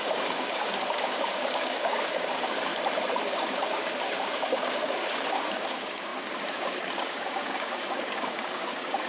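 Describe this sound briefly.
Shallow creek running over stones: a steady trickling hiss of water.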